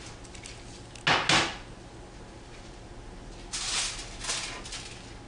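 Two sharp knocks about a quarter of a second apart in a kitchen, then about a second of rustling, as a hot baked dish is fetched from the stove in an oven mitt.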